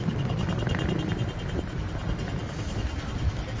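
City street ambience: a steady low rumble of road traffic passing close by, with no single event standing out.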